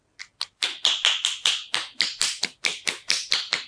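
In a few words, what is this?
hands tapping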